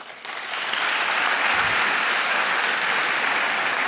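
Audience applauding, swelling over about the first second and then holding steady.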